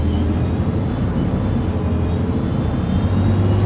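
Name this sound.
bus engine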